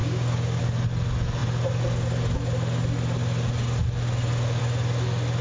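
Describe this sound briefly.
A steady low hum that holds the same pitch throughout.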